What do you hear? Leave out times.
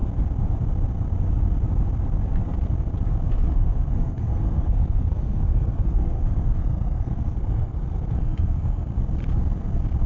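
Steady low rumble of a car driving on a damp road, heard from inside the cabin: engine and tyre noise, with a few faint clicks.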